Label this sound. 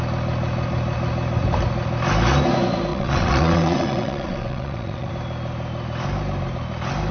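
truck engine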